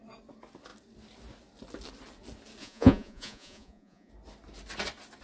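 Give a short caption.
Handling noise: scattered knocks, taps and rustling.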